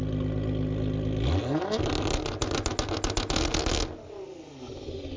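Tuned Nissan GT-R's twin-turbo V6 idling, then revved sharply about one and a half seconds in. It is held high for about two seconds with a rapid crackle of bangs from the exhaust, cuts off suddenly, and settles back to idle.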